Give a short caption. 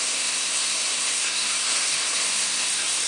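6000 W fiber laser cutter cutting 20 mm brass plate: a steady, loud hiss of the assist-gas jet blowing molten metal out through the cut.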